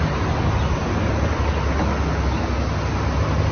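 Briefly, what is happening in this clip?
A small fishing boat's motor running at low speed, a steady low hum over a wash of noise.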